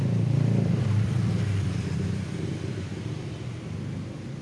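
A motor vehicle's engine running close by with a low hum, loudest about a second in and then slowly fading.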